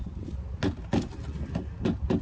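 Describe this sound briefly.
Claw hammer tapping caked, dried mud off a Jeep's plastic mud flap: a quick, irregular run of sharp knocks, knocking the mud loose.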